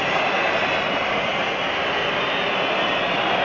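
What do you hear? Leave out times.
Steady crowd noise from a full football stadium, a constant wash of many voices.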